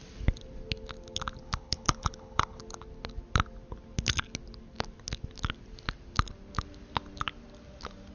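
Close-miked ASMR mouth sounds: irregular wet clicks and smacks, several a second, some much sharper than others.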